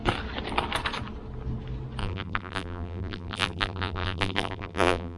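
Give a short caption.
Handling noises: an irregular run of light clicks, taps and rattles of small hard items being moved about.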